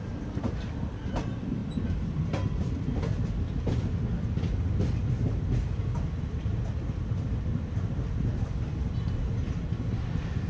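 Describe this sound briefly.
Indian Railways express passenger train running at speed, heard from on board: a steady low rumble with wheels clicking over rail joints.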